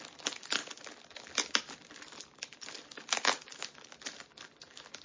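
Plastic bag crinkling in irregular sharp crackles as it is handled and pulled at while trying to get it open; the bag is taped shut.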